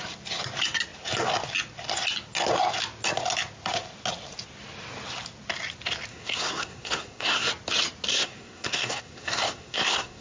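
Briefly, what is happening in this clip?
Small steel trowel scraping and tapping against stone and wooden floor bricks in quick short strokes while mortar is worked into the joints.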